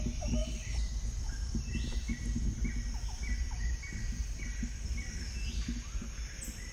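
Birds calling in woodland, one repeating a short note two or three times a second, with a few longer calls over it, all above a steady low rumble.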